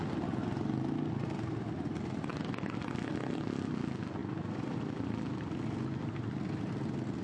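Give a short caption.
Several racing riding lawnmower engines running hard together, a loud, steady engine noise with no break.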